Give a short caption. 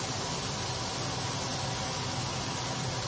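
Thin steak sizzling steadily in a hot skillet.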